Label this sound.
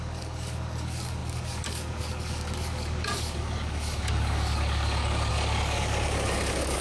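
road marking machine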